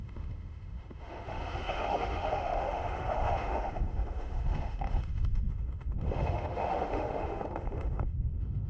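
Tour skate blades gliding on natural lake ice: two long scraping glides, the first a little over three seconds, the second about two seconds, over a steady low rumble of wind on the microphone.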